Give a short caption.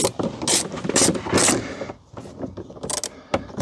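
Ratchet clicking in strokes as screws holding the door glass to the window regulator are undone inside a car door, with small metal rattles.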